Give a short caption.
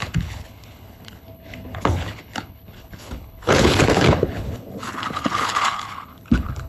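Paper and thin plastic takeout bags rustling and crinkling in bursts as the food is unpacked.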